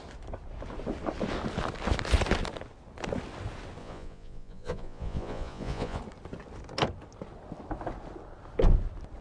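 Rustling and knocking as a bag and gear are handled beside a parked car, with footsteps, and one loud thump near the end.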